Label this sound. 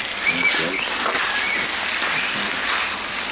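cricket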